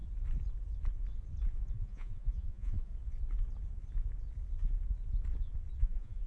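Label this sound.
footsteps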